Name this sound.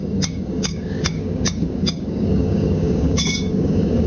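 hammer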